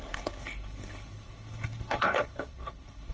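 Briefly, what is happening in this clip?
Metal clinks and knocks of a coilover spring and its adjuster seat being worked by hand into the rear spring pocket of a BMW E36's suspension.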